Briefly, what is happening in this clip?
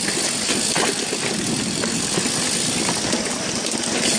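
Polygon Siskiu T7 full-suspension mountain bike descending a rough dirt trail: tyres rolling over soil and roots, with frequent sharp knocks and rattles from the bike over bumps.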